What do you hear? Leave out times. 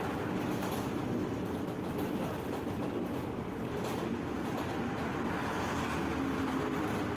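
Trolleybus traction motor whining as the vehicle pulls away, heard from inside the passenger cabin.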